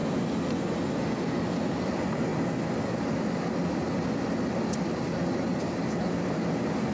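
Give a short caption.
Steady cabin noise inside an Airbus A380-861 in flight: airflow and the drone of its four Engine Alliance GP7270 turbofans, a loud, even, low rumble that does not change.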